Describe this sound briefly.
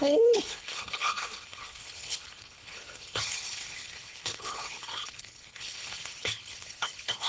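Eggs sizzling on a hot stone slab while a metal blade stirs them, scraping and clicking against the stone.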